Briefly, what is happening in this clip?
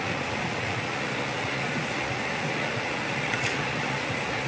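Steady hum and whirr of a fan or ventilation motor.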